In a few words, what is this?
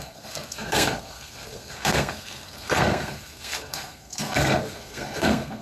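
tongs on pot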